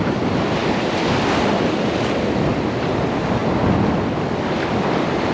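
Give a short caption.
Ocean surf breaking and washing on a beach, with wind buffeting the microphone.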